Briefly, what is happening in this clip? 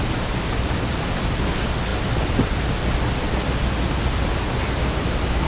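Steady low hiss of background room noise, with no distinct sound standing out.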